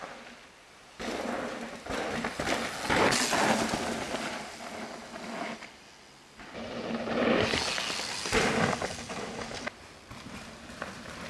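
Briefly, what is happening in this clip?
Enduro mountain bike (Mondraker Dune) ridden hard down a dirt forest trail: tyres rushing and skidding over dirt and dry leaves, with the chain and frame clattering over bumps.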